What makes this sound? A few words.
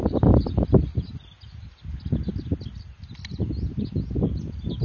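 wind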